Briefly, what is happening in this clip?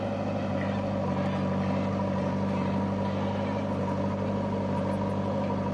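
JCB 3DX backhoe loader's diesel engine running steadily, its pitch shifting a few times as the machine manoeuvres.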